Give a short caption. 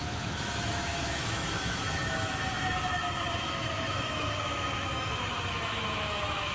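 Tokyo Car–built DART electric multiple unit running into the platform on steel rails, with a low rumble of wheels under the electric traction-motor whine. Several whining tones fall slowly in pitch as the train slows.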